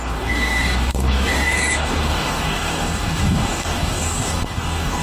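2012 Jeep Grand Cherokee's power liftgate closing: its warning chime beeps about once a second over the low hum of the liftgate motor for the first two seconds, and the gate latches shut with a single sharp click near the end.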